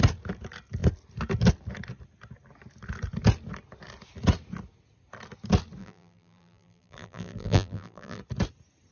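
A speed loader pressing .22 LR rounds into a KelTec CP-33 magazine, with a string of sharp clicks and scrapes at irregular intervals and a short pause about two-thirds of the way through.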